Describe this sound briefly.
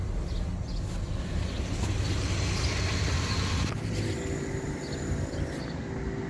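Ford F-250's 6.2-litre gasoline V8 idling steadily, a low even hum.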